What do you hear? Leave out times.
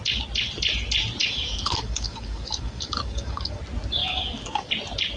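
A puppy chewing on a dead rooster, in runs of quick crunching bites through feathers and flesh, with a couple of single sharper cracks.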